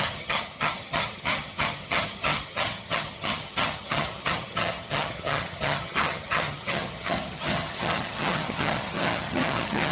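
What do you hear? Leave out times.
Reading 2102 steam locomotive exhausting in rhythmic chuffs, each a sharp hissing beat.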